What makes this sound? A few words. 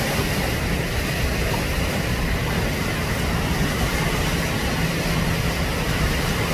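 wind and surf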